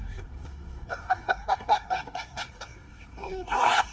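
A person laughing in a quick run of short, even 'ha' bursts, about seven a second, starting about a second in; a few more laughing sounds follow near the end.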